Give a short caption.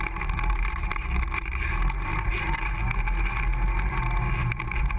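ATV engine running steadily while the quad is ridden along a dirt trail, the engine note wavering slightly with the throttle.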